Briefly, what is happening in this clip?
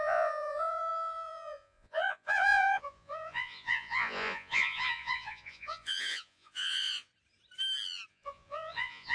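Chickens: a rooster crowing, and a long run of quick, repeated clucks.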